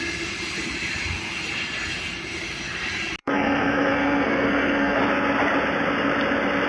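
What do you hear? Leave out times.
Excavator diesel engines running under hydraulic load as grab attachments work, in several abrupt scene changes.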